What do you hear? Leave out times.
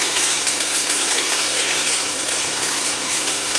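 DC stick-welding arc on a 1/8-inch 7014 rod at 90 amps from a Forney Easy Weld 180 ST. Two short sputters as the arc is struck.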